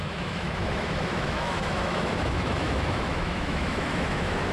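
Steady wind buffeting the microphone, a constant low rumble, over the wash of small waves on the shore.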